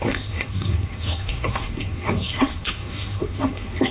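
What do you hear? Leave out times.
Seventeen-day-old kelpie puppies squeaking and grunting faintly as they nurse and crawl, amid soft clicks and rustles.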